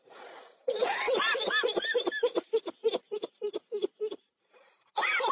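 A man laughing. A breath in is followed by a long run of laughter that breaks into short, evenly spaced pulses, then one more short burst of laughter near the end.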